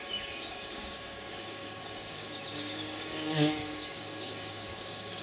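A flying insect, a fly or bee, buzzes briefly past the microphone a little past the middle, over faint high-pitched bird chirps that turn into a quick high trill near the end.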